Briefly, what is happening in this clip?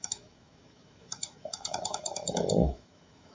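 Computer keyboard keystrokes and mouse clicks: a few single clicks.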